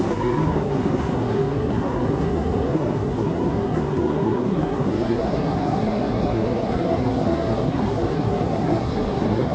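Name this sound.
ship horn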